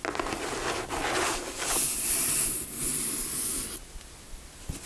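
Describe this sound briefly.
Long fingernails scratching, rubbing and tapping on a corrugated cardboard box: a dense, crackly stream of fine scratches.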